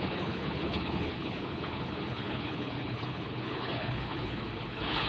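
Truck engine running steadily under load with road noise, heard from inside the cab while driving. A louder hiss rises near the end.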